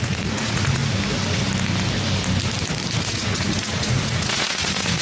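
Small kids' ground firework hissing steadily as it sprays sparks, with scattered crackles; the hiss grows brighter and louder for a moment about four and a half seconds in. A steady low hum runs underneath.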